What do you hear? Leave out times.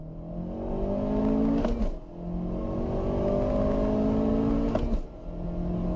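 Honda Civic Type R's turbocharged 2.0-litre four-cylinder engine at full throttle from a standstill. Its note rises through the gears, falling sharply and dipping in loudness at each of five upshifts. The shifts come further apart as the gears lengthen.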